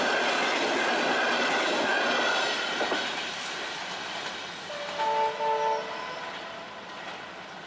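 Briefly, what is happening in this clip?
Passenger train hauled by a CKD diesel-electric locomotive passes at speed.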